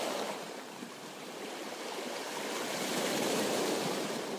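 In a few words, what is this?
ocean waves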